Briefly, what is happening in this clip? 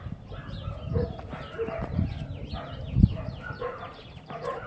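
Dogs barking in short bursts.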